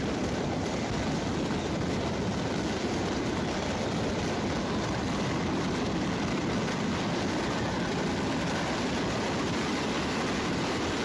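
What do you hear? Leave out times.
A burning stockpile of fireworks going off nonstop: hundreds of bangs and crackles so close together that they blend into one steady din.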